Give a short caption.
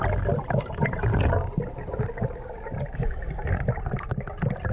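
Scuba regulator breathing underwater, heard through the camera's housing: a constant rumble of exhaled bubbles.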